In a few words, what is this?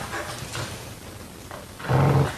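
dog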